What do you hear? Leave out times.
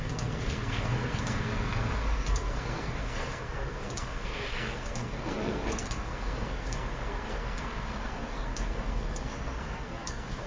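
A dozen or so faint, scattered computer mouse clicks over near-silent room tone.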